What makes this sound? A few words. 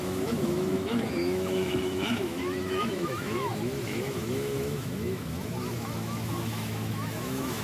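jet ski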